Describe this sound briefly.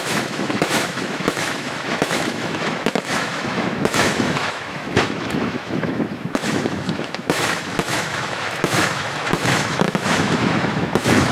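Aerial firework shells from a Senatore Fireworks display bursting in quick succession.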